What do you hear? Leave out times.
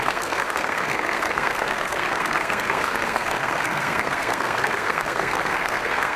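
Large crowd applauding, a long, steady ovation with no let-up.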